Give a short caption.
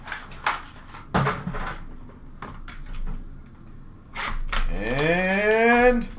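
Light clicks and knocks of trading cards and a cardboard card box being handled on a glass display counter.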